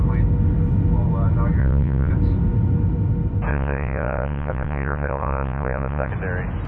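Steady rumble of an airliner cabin in flight, with a faint steady hum and faint voices in the first half. About three seconds in, the hum stops and a radio voice of air traffic control communication comes in over the rumble.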